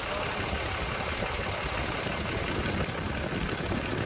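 Cummins 6.7-litre inline-six turbodiesel idling steadily.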